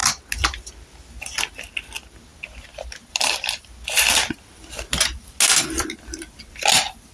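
Small objects being handled: a scattered series of short clicks and rustles, the loudest about five and a half and six and a half seconds in.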